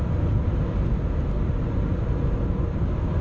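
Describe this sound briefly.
A car accelerating hard at high speed, heard from inside the cabin.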